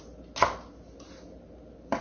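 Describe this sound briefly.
Chef's knife chopping red chilies and green cheongyang peppers on a wooden cutting board.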